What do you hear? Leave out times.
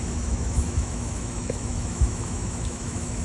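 Crickets chirping in a steady high-pitched chorus.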